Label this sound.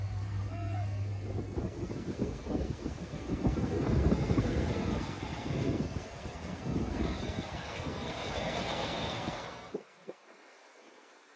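wind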